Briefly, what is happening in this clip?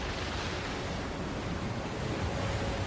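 Sea waves breaking close by: a steady rush of surf and foaming water.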